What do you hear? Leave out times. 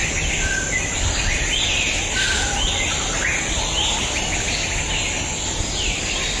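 Rural outdoor ambience: a steady high-pitched insect drone with frequent short bird chirps.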